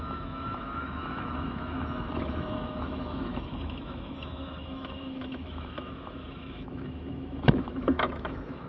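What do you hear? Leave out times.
Mobility scooter's electric drive motor whining.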